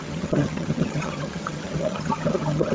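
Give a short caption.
Underwater ambience as picked up by a submerged camera: a low, steady rush with scattered irregular clicks and pops.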